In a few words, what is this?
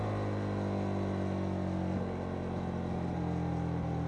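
motorcycle engine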